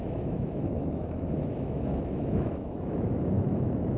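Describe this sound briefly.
Wind rushing over the camera's microphone in flight.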